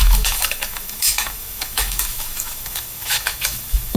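Canon 350D DSLR body being handled: irregular small plastic clicks and light knocks around the battery compartment as the battery comes out, with a soft bump just after the start.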